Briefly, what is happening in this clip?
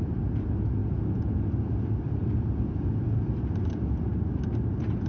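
Steady low rumble of engine and airflow noise inside the cabin of an Airbus A350-900 descending on final approach, with a few faint ticks over it.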